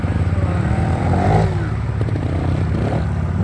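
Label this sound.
motorcycle engine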